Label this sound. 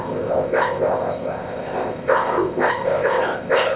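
dog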